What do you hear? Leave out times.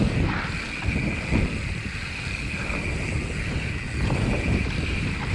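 Mountain bike rolling fast down a dirt singletrack: wind rushing over the action camera's microphone, tyre noise and rattles from the bike.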